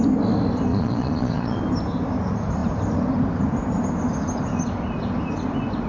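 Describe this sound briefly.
Outdoor ambience.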